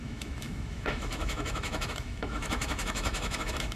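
A coin scratching the coating off a scratch-off lottery ticket's caller's card, in rapid short scraping strokes that start with a click about a second in.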